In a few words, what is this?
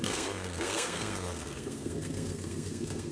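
car engine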